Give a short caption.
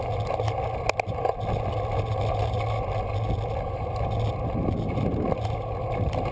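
Steady rush of wind and tyre rumble from a road bike rolling along a rough mountain road, heard on the riding camera's microphone, with a few sharp clicks from bumps.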